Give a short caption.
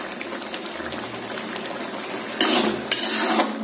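Metal spatula scraping and clanking against a metal wok as diced potatoes in a bubbling spiced sauce are stirred, over a steady sizzle from the pan. The scrapes come several times.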